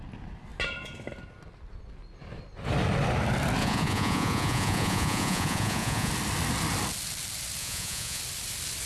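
A gas burner torch starts roaring suddenly about two and a half seconds in as it is held to a dried-out Christmas tree, which catches fire. The torch cuts out about six and a half seconds in, leaving the steady rushing of the burning tree.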